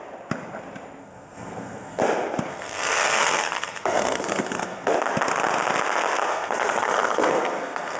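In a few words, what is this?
fireworks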